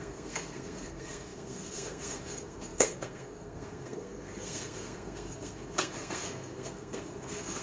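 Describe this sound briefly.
Blue exam gloves being pulled on over the cuffs of a protective coverall: faint rustling with a few sharp snaps.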